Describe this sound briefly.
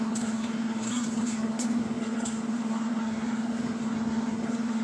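Crunchy toasted bread being bitten and chewed close to the microphone.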